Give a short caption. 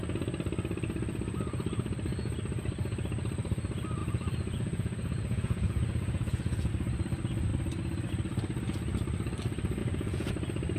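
A small engine running steadily with a fast, even low chugging.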